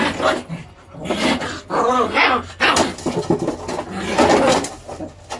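A young German shepherd and a puppy scuffling, with dog whines and yelps in several short bursts, typical of the two dogs sorting out which one is dominant.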